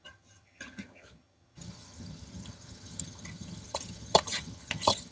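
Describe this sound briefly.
Split firewood burning in a clay stove, crackling with many sharp pops over a steady hiss.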